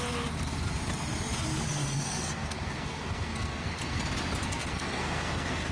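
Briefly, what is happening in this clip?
Steady low rumble of a passenger train standing at a station platform.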